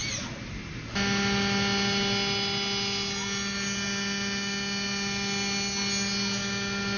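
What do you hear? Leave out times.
CNC mill-turn machine cutting a steel crankshaft.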